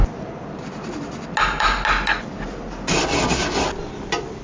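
A knife chops herbs on a wooden board right at the start. About two seconds in come four sharp clicks in quick succession, then a brief harsh scraping rasp, and one last click near the end.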